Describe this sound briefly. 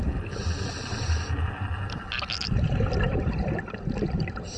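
Scuba diver breathing through a regulator underwater.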